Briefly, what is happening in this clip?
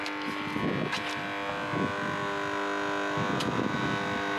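Small electric water pump humming steadily as it circulates water through the tubing coiled inside the bottles. A few brief low rumbles come and go.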